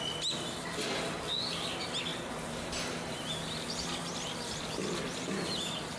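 Small birds chirping in short high calls throughout, over a steady low hum. A sharp knock sounds about a second in, and two more short thuds come about five seconds in.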